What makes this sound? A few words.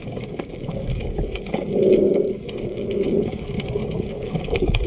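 water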